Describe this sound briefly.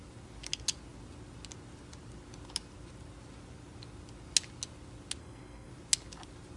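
Snap-off utility knife shaving thin slices off a clear soap bar: scattered crisp clicks and crackles at an irregular pace.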